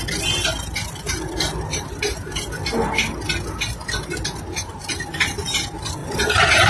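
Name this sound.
water lapping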